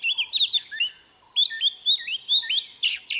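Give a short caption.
Oriental magpie-robin calling.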